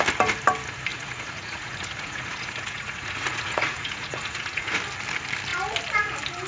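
Hot oil in a frying pan sizzling steadily, with sharp crackles, as chicken nuggets are tipped in beside frying potato waffles.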